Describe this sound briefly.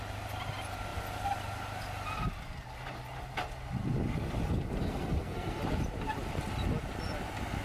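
Chetra T-20 crawler bulldozer's diesel engine running steadily.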